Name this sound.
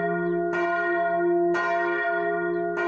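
church bell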